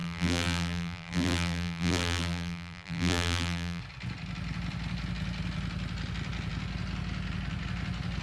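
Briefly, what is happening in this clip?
2018 Ducati Panigale V4's V4 engine idling through its stock exhaust.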